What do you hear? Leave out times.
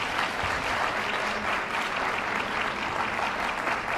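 Audience applauding in an auditorium.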